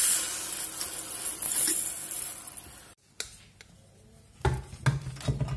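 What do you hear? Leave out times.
Kitchen cooking sounds.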